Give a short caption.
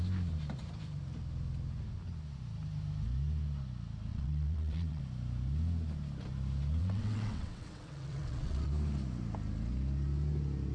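Jeep engine revving up and falling back again and again as it crawls over a trail obstacle, with a few sharp knocks.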